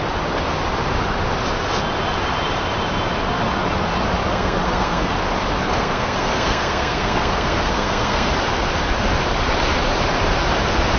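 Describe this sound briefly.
Vanquish VQ58 motor yacht cruising past at low speed: a steady rush of engine and hull wash on the water.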